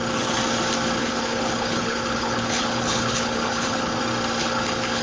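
Steady electrical mains hum, with a few faint, brief scratches of a pencil drawn along a metal ruler on burled olive ash veneer.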